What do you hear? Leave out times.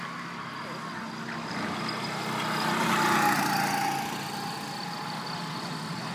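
Several go-kart engines running around the track. The sound swells as karts pass close and fades as they draw away, several times over, with the engine pitch rising and falling as the drivers work the throttle.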